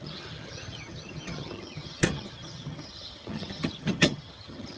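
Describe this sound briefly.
Wooden plank deck of an old suspension bridge knocking and clunking under foot as it is walked across.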